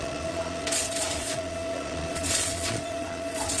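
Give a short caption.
Stick welding arc of a Truper SOIN-110/130 welder burning a 1/8-inch 6013 rod on thin 14-gauge steel sheet.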